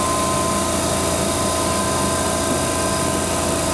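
Electric train at a station platform: a steady mechanical hum with a few thin, steady whining tones over it.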